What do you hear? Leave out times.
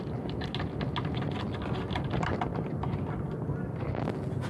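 Small irregular clicks and taps of a Phillips screwdriver backing out the row of small screws along the bottom edge of an all-in-one PC, with the loose screws handled one at a time.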